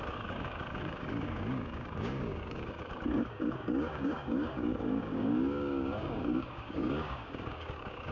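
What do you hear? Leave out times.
300 cc two-stroke enduro motorcycle engine revving in short bursts on slow, technical going.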